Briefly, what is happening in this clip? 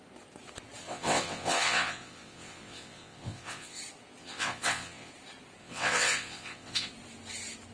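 Scissors snipping through tightly rolled newspaper tubes.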